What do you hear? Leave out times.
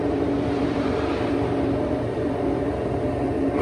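MotoGP race motorcycle engine running at steady revs, a held engine note without revving up or down.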